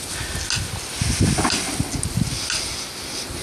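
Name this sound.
timer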